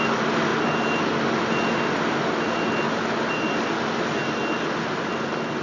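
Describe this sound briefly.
Heavy-haulage truck's diesel engine running, with a reversing alarm beeping over and over.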